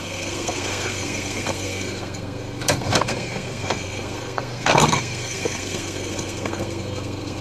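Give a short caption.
Scattered clicks and knocks of gloved hands handling wires and parts in a breaker panel, over a steady low hum.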